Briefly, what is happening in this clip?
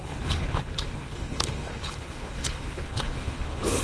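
A person eating close to a clip-on microphone: chewing with many short wet mouth clicks and slurps of fish porridge and leafy greens, over a steady low rumble.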